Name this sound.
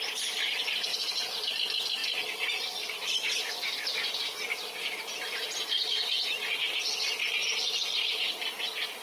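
wildlife chorus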